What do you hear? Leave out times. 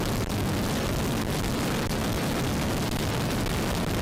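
Yamaha R3's parallel-twin engine running at highway speed, buried in heavy wind noise buffeting the microphone: a loud, steady rush without a break.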